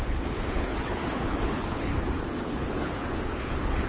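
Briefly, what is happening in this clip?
Wind buffeting the microphone in a steady, deep rush, with surf on the shore behind it.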